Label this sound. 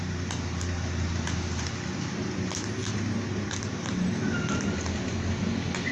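paper handling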